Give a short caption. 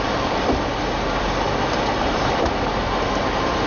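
Jeep Wrangler JK Unlimited driving on a snow-covered trail: a steady drivetrain and tyre rumble.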